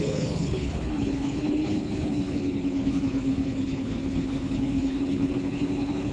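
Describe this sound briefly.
Karosa B951E city bus heard from inside the passenger area: the engine and drivetrain whine climbs in pitch as the bus accelerates.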